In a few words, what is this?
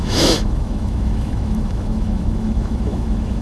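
fish splash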